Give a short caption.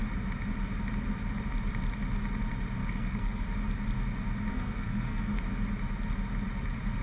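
Cessna 150's Continental O-200 four-cylinder engine and propeller running at a steady drone, heard from inside the cabin with wind rush, during the approach to land.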